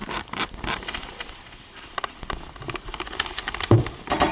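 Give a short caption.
Experimental electroacoustic sound collage: scattered, irregular clicks and knocks.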